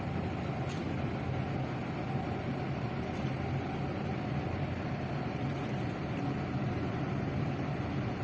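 Boat engine running steadily: an even low drone with a faint steady hum above it.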